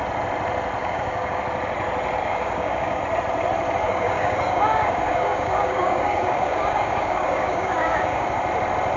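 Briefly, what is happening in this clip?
Small motorcycle engine idling at a standstill amid street noise and indistinct voices.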